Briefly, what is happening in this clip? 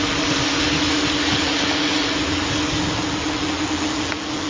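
Quadcopter drone's electric motors and propellers spinning up for takeoff.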